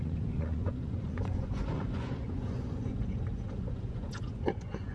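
Wet eating sounds of a person sucking in strings of melted mozzarella from deep-dish pizza and chewing: a slurp, then scattered smacks and clicks, with a sharper smack near the end. Underneath runs the steady low hum of a car, heard inside the cabin.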